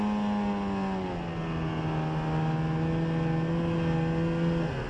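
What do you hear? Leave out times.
Snowmobile engine running under way.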